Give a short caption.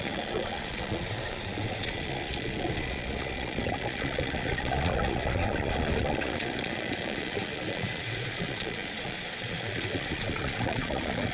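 Scuba regulator exhalations heard underwater.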